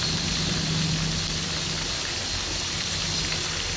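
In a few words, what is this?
cicadas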